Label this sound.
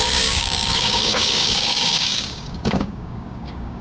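spray can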